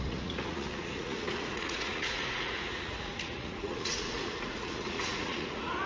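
Ice hockey play on an indoor rink: skate blades scraping the ice and sharp clacks of sticks and puck, over a steady rumbling hiss. A brief high tone starts just at the end.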